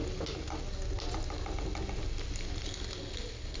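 A white plastic spoon stirring cooked elbow macaroni in a pan, with scattered light clicks of the spoon against the pan and a faint sizzle as ghee melts in.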